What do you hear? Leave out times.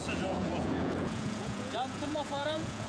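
Road traffic: cars passing on a city street.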